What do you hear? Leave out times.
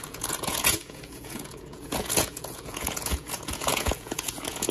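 Plastic poly mailer bag crinkling and rustling as it is handled, in irregular louder crackles with quieter gaps between.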